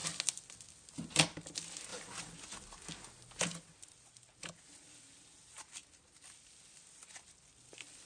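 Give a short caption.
Fluffy cloud slime being kneaded and squeezed by hand: a soft crackling and tearing as the slime stretches and folds.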